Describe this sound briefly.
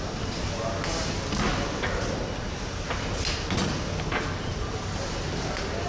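Large stationary steam engine's valve gear clicking and knocking as it runs slowly.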